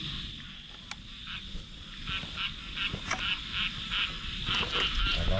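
Frogs calling at night in quick repeated notes, about five a second, over a steady high-pitched drone. A voice starts just before the end.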